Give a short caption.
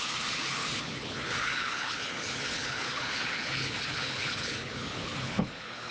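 Shop vacuum running steadily, its crevice nozzle sucking up dust and debris from a steel lift deck, the sound shifting as the nozzle moves.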